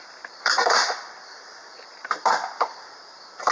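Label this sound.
salmon ladder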